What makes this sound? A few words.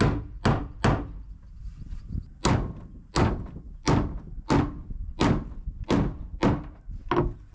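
impacts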